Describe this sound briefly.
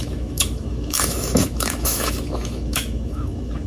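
Boiled crawfish shells cracking and crunching as they are peeled by hand and eaten, with chewing: scattered sharp cracks.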